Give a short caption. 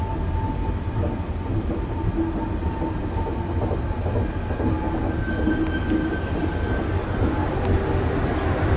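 A TGV Duplex double-deck high-speed trainset rolling past.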